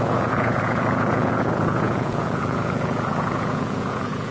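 Propeller airplane engine droning steadily, fading away over the last couple of seconds.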